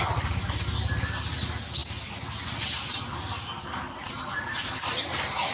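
Insects droning with one steady high-pitched tone, with faint scattered clicks over it.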